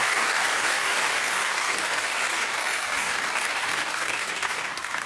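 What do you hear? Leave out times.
Studio audience applauding.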